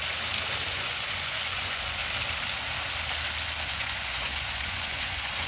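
Light rain falling steadily, a continuous hiss with a few faint sharper drop ticks.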